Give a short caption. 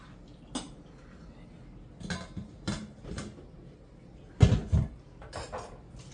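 Kitchen dishes, pots and cutlery clattering and knocking at irregular moments.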